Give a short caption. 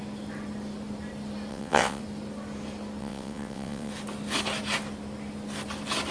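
Chef's knife slicing through soft food and striking a plastic cutting board.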